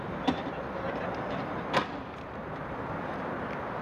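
Steady rolling noise of inline skate wheels on an outdoor rink surface, with two sharp knocks, a small one about half a second in and a louder one about two seconds in.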